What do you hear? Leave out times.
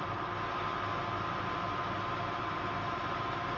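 A metal lathe with a four-jaw chuck spins up and runs steadily, with a steady whine and hum, while a 6.2 mm drill is fed into a bronze split-bearing block. The drill's cutting edges have been stoned to zero rake so it won't grab.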